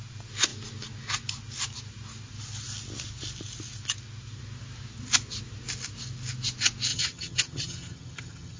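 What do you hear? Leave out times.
Scalpel slicing through strands of yarn wound on a plastic pom-pom maker: faint, scattered snicks and ticks, over a steady low hum.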